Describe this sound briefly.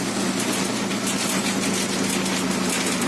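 Diesel engine of an MSRTC bus heard from inside the passenger cabin, running steadily with a low hum.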